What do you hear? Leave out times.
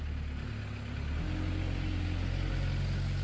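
Moffett M55 piggyback forklift's Kubota V2203 four-cylinder diesel engine running steadily.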